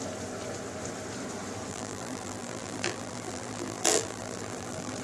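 A pot of sliced eggplant simmering on a gas stove: a steady hiss of cooking liquid. Two sharp knocks about a second apart cut through it around the middle, the second louder.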